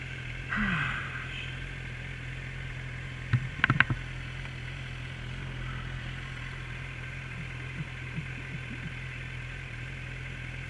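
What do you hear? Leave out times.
Motorcycle engine idling with a steady low hum.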